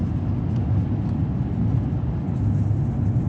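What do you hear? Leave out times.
Steady low rumble of an Airbus A350's jet engines and rushing air inside the passenger cabin during the climb after takeoff.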